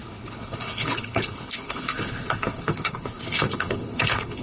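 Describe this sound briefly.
Scissors snipping and plastic shrink-wrap crackling as a wrapped ink pad is cut open, with scattered small clicks of the plastic pad case being handled.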